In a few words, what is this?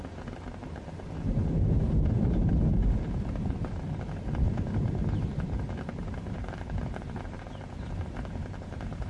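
thunder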